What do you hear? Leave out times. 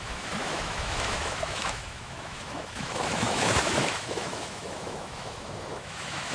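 Sea waves breaking and washing up onto a sandy beach.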